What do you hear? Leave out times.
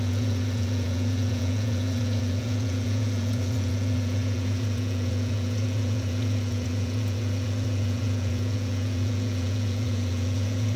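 Chicken livers and potato chunks simmering and sizzling in a sauce in a non-stick frying pan as the sauce reduces, over a steady low hum.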